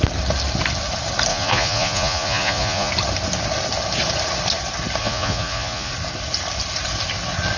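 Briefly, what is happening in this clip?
Young jackfruit pieces sizzling in a clay cooking pot: a faint, steady sizzle with scattered crackles and pops.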